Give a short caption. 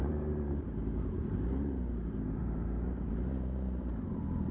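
Motorcycle engine running at low speed in town traffic, its pitch rising and falling several times as the throttle is opened and closed.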